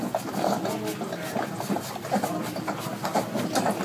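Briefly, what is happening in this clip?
Four-week-old Irish setter puppies nursing from their mother: a busy run of small whimpers and suckling noises from many pups at once.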